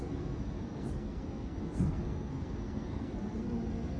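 Steady low rumble of a moving articulated transit vehicle heard from inside the passenger cabin, with a single thump about two seconds in.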